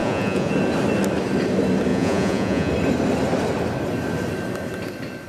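Freight train of autorack cars rolling past on the rails, a steady dense noise of wheels and cars in motion. It dies away over the last second or so.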